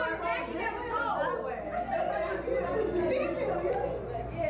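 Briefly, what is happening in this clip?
A group of women chattering and talking over one another in a large room.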